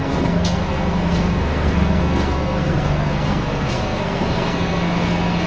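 Steady low engine hum over a constant rushing noise, with a few faint high ticks.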